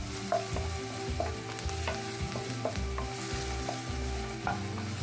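Chopped red onion and minced garlic sizzling in hot oil in a nonstick pan, stirred with a wooden spatula that scrapes and taps against the pan at irregular moments.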